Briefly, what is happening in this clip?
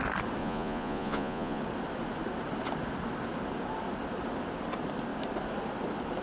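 Insects droning in a steady, high, continuous buzz.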